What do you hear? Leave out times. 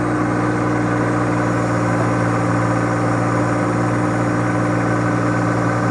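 John Deere 1025R compact tractor's three-cylinder diesel engine running steadily, driving a loader-mounted hydraulic post-hole auger as it bores into the soil.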